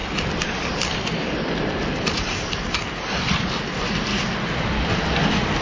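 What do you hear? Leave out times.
Wind and road rumble from a camera riding on a moving vehicle down an asphalt street, with frequent small clicks and rattles from the bumpy surface.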